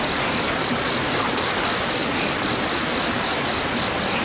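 Steady rushing of river water, an even hiss with no breaks.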